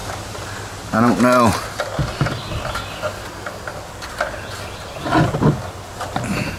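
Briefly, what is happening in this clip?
Piezo igniter on a Mr. Heater Little Buddy propane heater being pushed to light the pilot.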